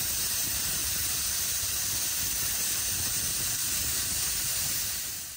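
Split-log wood fire burning in a metal fire pit, with a steady hissing rush of flames and a low rumble beneath, cutting off suddenly near the end.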